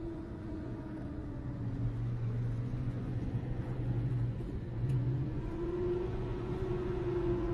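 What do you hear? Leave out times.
Car engine running and tyres rolling over a dirt track, heard from inside the cabin; the engine note rises and falls gently with the throttle.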